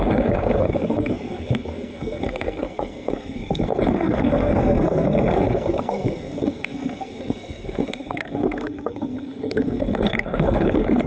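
Muffled underwater bubbling and gurgling of scuba divers' exhaled air, swelling in surges every few seconds, with scattered small clicks.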